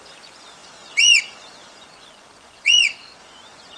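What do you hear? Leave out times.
Eurasian oystercatcher piping.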